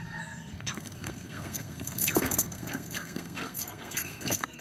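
German Shepherd scrambling and spinning on grass in play with its handler: irregular paw scuffs and thuds, with a metal chain collar jingling.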